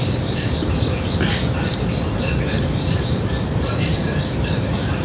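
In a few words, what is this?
bird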